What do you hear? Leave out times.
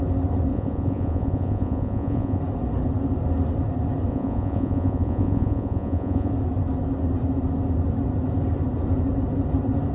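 Ferry's diesel engines droning steadily, a loud low hum with a constant pitch, heard from inside the ship.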